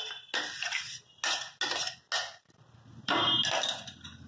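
Metal spoon scraping and knocking against the inside of a stainless-steel mixer-grinder jar to get thick ground coconut-and-onion paste out, with about five sharp clinks in the first two and a half seconds. A longer clatter of metal follows about three seconds in.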